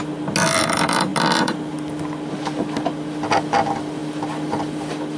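Two short squeaky, scraping noises close together about half a second in, then a few faint clicks, over a steady low hum.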